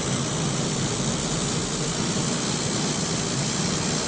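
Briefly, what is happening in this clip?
Handheld fiber laser welder running a weld along a thick metal joint.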